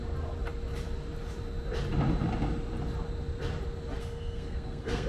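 A few soft clicks and rustles as a steel roof bracket is held against the headlining and an M6 bolt is threaded finger-tight into a captive nut, over a steady faint hum.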